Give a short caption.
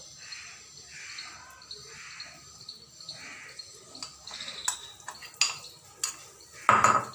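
A spoon scraping and clinking against a glass bowl and a nonstick kadhai as arrowroot-coated sweet corn is tipped into hot oil.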